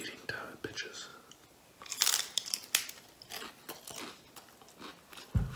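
A bite into a crisp fried taco shell with a loud crunch about two seconds in, followed by chewing with smaller crunches.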